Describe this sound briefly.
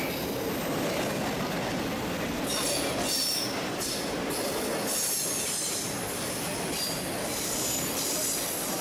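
CSX autorack freight cars rolling past on steel rails with a steady loud rumble.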